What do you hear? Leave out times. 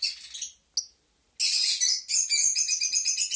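Rosy-faced lovebirds chattering.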